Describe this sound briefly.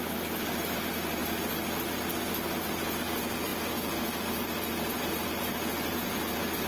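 Steady drone of an engine-driven machine with a continuous hiss, as a hose blows out the tendon duct of a post-tensioned concrete girder to clean it before grouting.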